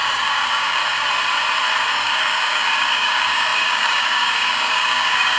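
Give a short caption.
N gauge Class 68 diesel model's ESU LokSound 5 Micro DCC sound decoder playing the Class 68 engine sound through its small speaker: a steady diesel run with a whirring hiss and several engine tones that drift slowly up and down in pitch.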